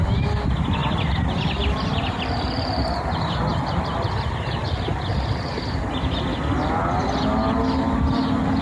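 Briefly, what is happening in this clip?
Outdoor ambience dominated by birds chirping and whistling throughout.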